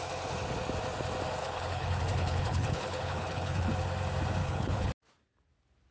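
John Deere tractor engine running steadily with a strong low hum as it pulls a super seeder through the field. It cuts off abruptly near the end.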